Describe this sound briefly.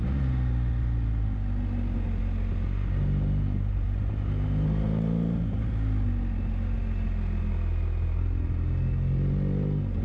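BMW GS motorcycle's boxer-twin engine pulling and easing off through a run of bends, its pitch climbing and falling several times, over a steady rush of wind and road noise.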